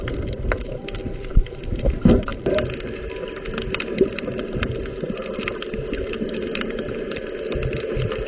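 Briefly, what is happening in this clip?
Underwater sound picked up by a camera held below the surface.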